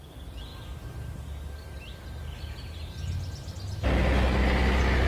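Outdoor ambience: a few faint bird chirps over a low rumble, then about four seconds in an abrupt cut to louder, steady wind noise.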